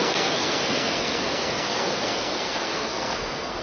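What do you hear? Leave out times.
Surf breaking on the beach.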